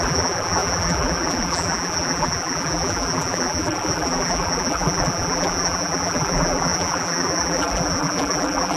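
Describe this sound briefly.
Steady, unbroken high-pitched drone of an insect chorus from the surrounding woods, over a low even background hiss.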